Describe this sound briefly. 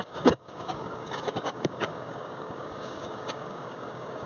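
A few knocks, taps and scrapes as a spiral sketch pad is handled and shifted on a wooden desk, over a steady background hum.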